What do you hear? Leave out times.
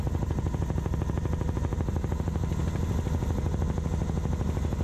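Helicopter in flight heard from on board.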